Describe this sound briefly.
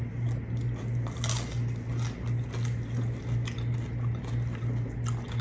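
Close-up chewing and crunching of crisp battered fried fish and shrimp.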